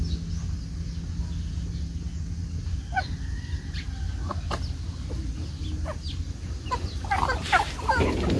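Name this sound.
chicken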